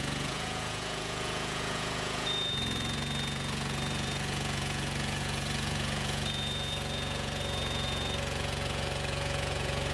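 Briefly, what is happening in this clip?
Engine of a tracked crawler car carrier running under load as it drives with a wrecked car on board, its pitch stepping up and down a few times.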